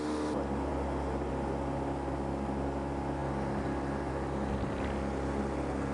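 Mercury OptiMax two-stroke outboard motor running steadily at trolling speed, with the hiss of water and wake along the boat.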